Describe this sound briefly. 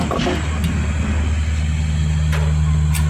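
A steady low hum.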